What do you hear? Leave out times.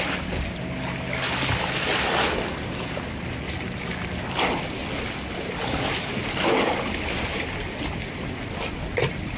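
Sea waves lapping and splashing against the hull of a small rocking boat, coming in uneven swells, with gusts of wind on the microphone and a steady low hum underneath.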